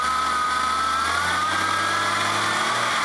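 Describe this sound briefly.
Jeep Cherokee XJ's 4.0-litre straight-six running.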